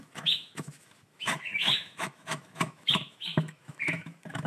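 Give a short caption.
A long-handled chisel is jabbed down again and again into the hollow of a fishtail palm trunk, knocking and scraping as it gouges out the soft fibrous pith inside the hard shell. Birds chirp throughout.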